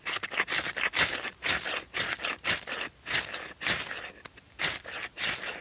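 A knife scraped down a ferrocerium rod again and again, about two strokes a second. Each stroke throws sparks into a nest of wood shavings to light the tinder.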